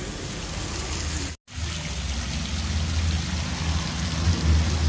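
Fountain water splashing into an ornamental garden pond: a steady rushing patter with a low rumble under it. It cuts out briefly about one and a half seconds in.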